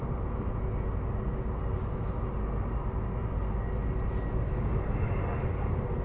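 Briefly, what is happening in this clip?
Transperth B-series electric multiple-unit train running at speed, heard from on board: a steady rumble of wheels on rail under a steady high hum.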